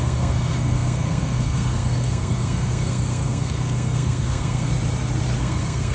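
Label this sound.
animal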